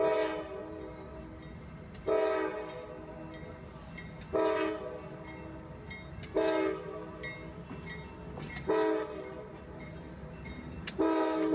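CSX diesel locomotive's horn sounding a chord in five short blasts about two seconds apart, then a longer blast near the end, over the low rumble of the approaching locomotive.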